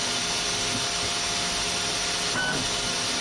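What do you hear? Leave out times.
Flashforge Adventurer 5M Pro 3D printer running its automatic first-run calibration.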